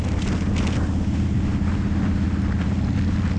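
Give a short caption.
Motorcycle engine running steadily at cruising speed, with heavy wind noise buffeting the microphone.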